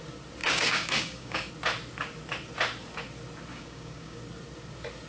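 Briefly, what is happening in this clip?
Air hockey puck and mallets clacking on the table.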